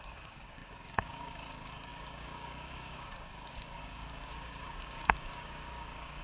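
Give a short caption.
Off-road motorcycle engine running at a steady, fairly low note, heard from a camera mounted on the bike. Sharp knocks and louder bursts of rumbling noise from the bike jolting over the rough trail break in.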